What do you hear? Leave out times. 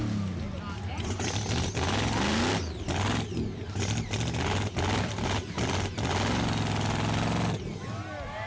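Rock bouncer buggy's engine revving hard in repeated bursts, its pitch rising and falling, as the buggy claws its way out of a frozen mud hole.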